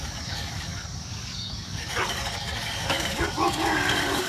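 Fiskars StaySharp Max manual reel mower pushed through grass, its spinning reel blades whirring and clattering steadily. Faint squeaks come in about halfway, and a thin high whine sounds near the end.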